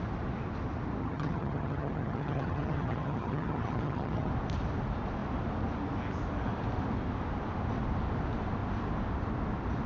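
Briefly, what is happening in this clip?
Steady low rumble of road traffic on the elevated freeway overhead.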